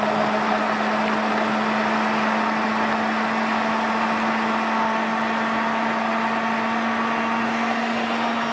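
Countertop electric blender running steadily at one speed, blending a mixture of mashed peaches, tea and ice.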